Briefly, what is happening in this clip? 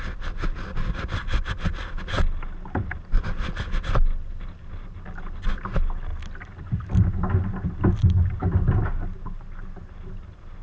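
Choppy waves slapping and splashing against a fishing kayak's hull, with wind buffeting the microphone as a steady low rumble.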